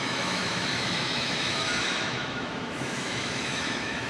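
Steady machinery noise in a machine shop: a rushing hiss with a high whine in it and no rhythm, easing briefly a little past the middle.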